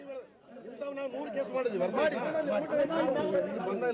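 Several people talking over one another: crowd chatter, with a short lull about half a second in.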